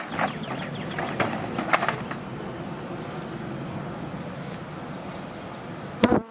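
Honey bees buzzing in a steady low hum around an open hive, with a few sharp wooden knocks and clatters as hive covers and boxes are handled, the loudest near the end.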